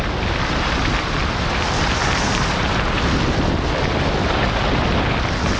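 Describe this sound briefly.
Wind rushing and buffeting over a GoPro Hero11 Black's microphone as a skier speeds down a groomed piste at up to about 65 km/h, with the hiss of skis on packed snow.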